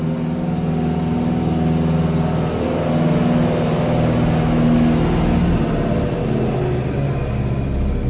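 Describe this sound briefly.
A motor vehicle engine passing by.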